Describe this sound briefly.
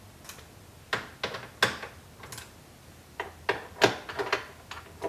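T-handle socket ratchet clicking as a man tightens fasteners on the top platform of an aluminium drawer module. The clicks come in irregular runs with short pauses between them.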